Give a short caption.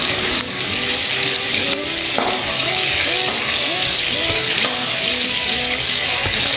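Hot mustard oil sizzling steadily in a steel kadai, with a metal spatula scraping and clicking against the pan as fried prawns are scooped out.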